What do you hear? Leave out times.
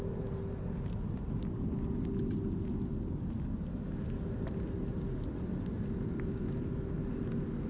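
A steady low mechanical drone with a constant hum, from machinery running without a break. Faint light clicks sound over it now and then.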